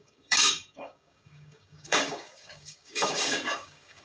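Metal spoon clinking against a metal cooking pot and scraping through raw basmati rice as it is stirred into the vegetables, with a sharp clink about half a second in and a longer scrape a little later.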